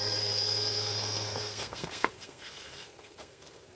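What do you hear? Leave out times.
Table saw motor running with a steady hum and whine.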